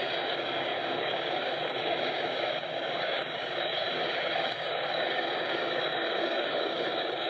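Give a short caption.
BNSF coal train passing a grade crossing, heard through a webcam stream as an even, unchanging noise with no distinct clanks or horn.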